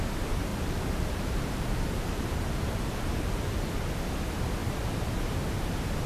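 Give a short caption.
Pink noise test signal: a steady, even hiss spread across the whole range, unchanging throughout.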